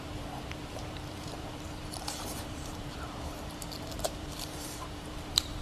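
People chewing food quietly, with a few light clicks now and then, over a steady low hum.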